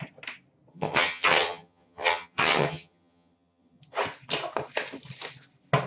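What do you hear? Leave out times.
Hands opening and handling a metal trading-card tin and the cards and packaging inside.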